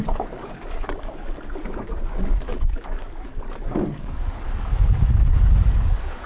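Water splashing and sloshing around a small aluminium boat as it is paddled and then pushed through shallows, with wind rumbling on the microphone, heavier in the second half.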